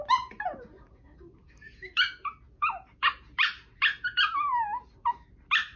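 Puppy giving a string of short, high-pitched yips and whines, several sliding down in pitch, with a pause of about a second just after the start.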